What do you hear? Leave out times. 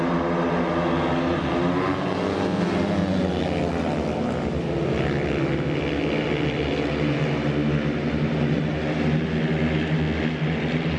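Dirt-track racing motorcycles at full throttle in a race, a continuous loud engine drone whose pitch wavers up and down with the throttle as the riders go through the bend and down the straight.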